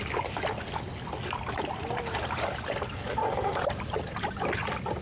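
A dog pawing and splashing in shallow water in a plastic kiddie pool: a run of irregular small splashes and sloshes.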